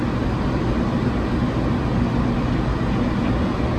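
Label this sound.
ice clinking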